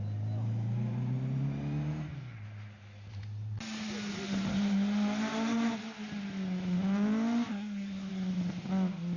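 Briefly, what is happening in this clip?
Rally cars at speed on a stage, one after another, engines revving hard and dropping in pitch at each gear change, with the sound changing abruptly where one car's pass gives way to the next.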